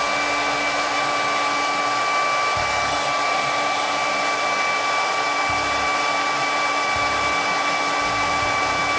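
White Conair hair dryer running steadily, heating the action figures' plastic heads to soften them: a constant rush of air with a thin high whine in it. It cuts off just before the end.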